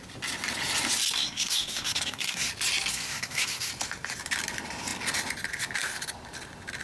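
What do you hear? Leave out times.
A sheet of white paper rustling and crinkling as it is rolled by hand into a cone, with many small sharp crackles.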